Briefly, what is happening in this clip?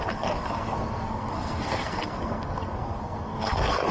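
Water lapping against a boat's side with a few light knocks.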